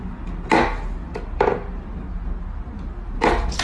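Four sharp wooden knocks and a fainter tap, spaced irregularly, from a wooden whack-a-mole cat toy box as the cat swats at the stick popping up through its holes.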